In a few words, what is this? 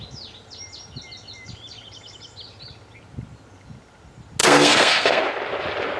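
rifle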